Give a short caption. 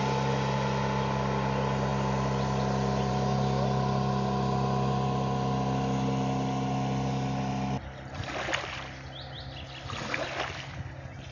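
Motorboat engine running steadily as the boat passes on the river.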